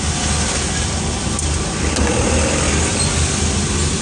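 Vehicle engine running steadily at low speed, heard from inside the cab, a low hum with road noise; a brief click about two seconds in.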